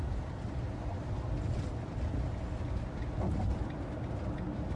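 Steady engine and tyre rumble inside a van's cab cruising at motorway speed. A brief louder swell comes about three and a half seconds in.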